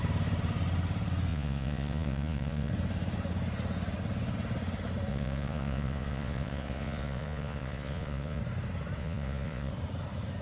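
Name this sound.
vehicle engine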